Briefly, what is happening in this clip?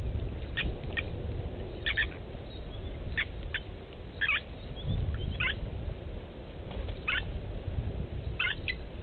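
Blacksmith lapwings calling.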